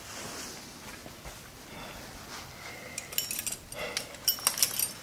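Metal trad-climbing gear, cams and carabiners on a harness rack, clinking and jangling as a piece is sorted off the rack to be placed. A flurry of sharp clinks begins about two and a half seconds in and lasts about two seconds.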